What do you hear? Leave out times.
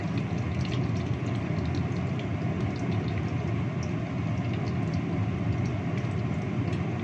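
Kitchen range-hood extractor fan running with a steady rush, while oil heating in a wok crackles and sizzles lightly.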